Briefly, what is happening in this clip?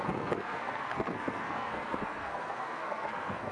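Steady rush of cars and trucks driving across the bridge roadway right beside the walkway.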